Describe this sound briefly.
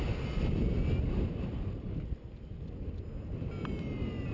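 Wind buffeting the microphone during a paraglider's final descent.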